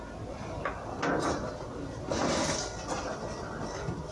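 A sharp knock a little over a second in, then a brief rustling scrape.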